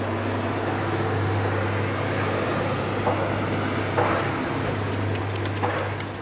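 Steady low mechanical hum over an even background of noise, with a few short, sharp clicks in the second half.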